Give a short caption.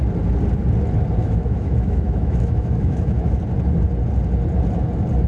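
Mercedes-Benz O-500RSD double-decker coach's diesel engine running steadily at cruise, a continuous low drone heard from inside the upper deck of the moving coach.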